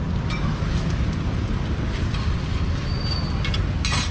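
A low, steady engine rumble, with a brief loud hiss about four seconds in.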